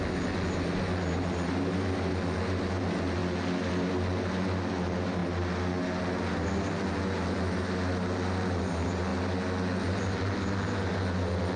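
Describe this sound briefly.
EMAV single-seat electric multirotor eVTOL's motors and propellers running steadily at flight power: a loud, even drone with a strong low hum.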